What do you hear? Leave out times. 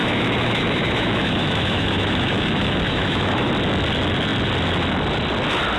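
A Hobbyzone Super Cub RC plane's electric motor and propeller running in flight, with wind rushing over a microphone mounted on the plane.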